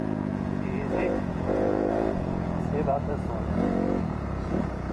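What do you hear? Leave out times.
Motocross dirt bike engine revving up and dropping back over and over.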